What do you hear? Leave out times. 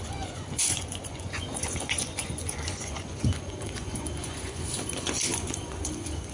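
A cat eating cooked fish off a steel plate: quiet chewing and crunching of the fish, with a few sharp clicks scattered through.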